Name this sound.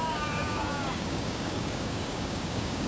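waterfall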